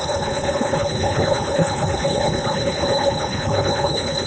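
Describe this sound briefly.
Indesit front-loading washing machine on its spin cycle, the drum spinning at high speed with a steady motor whine over a dense, even hum.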